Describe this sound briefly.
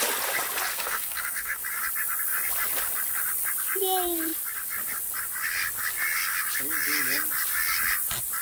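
Ducks calling on a pond.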